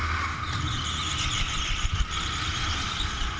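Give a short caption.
Go-kart engine running hard, heard close up from the kart itself, its pitch rising and falling with the throttle through the corners, over a heavy low rumble that swells and fades.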